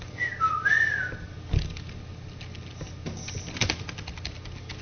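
A short wavering whistle about half a second in, then a run of computer keyboard key clicks as a message is typed, busiest in the middle.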